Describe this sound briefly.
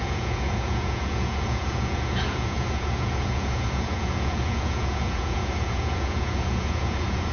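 Chizu Express HOT3500 diesel railcar under way, heard from inside the car.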